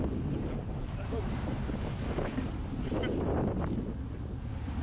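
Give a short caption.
Wind buffeting an on-ride camera's microphone over the steady low rumble of an SBF Visa spinning coaster car running along its track.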